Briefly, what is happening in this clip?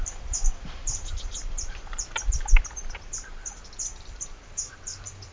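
High, rapid bird chirping over a soft outdoor hiss, with light rustling and scraping as loose sand is poured and smoothed on a clay slide.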